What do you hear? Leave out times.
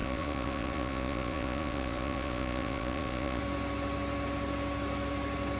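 Whirlpool Indiana 1400 front-loading washing machine on a high-speed spin, a steady loud motor whine over a constant rushing hum.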